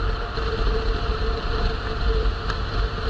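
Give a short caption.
Vehicle under way: a steady engine drone and road rumble with a constant hum, unchanging throughout.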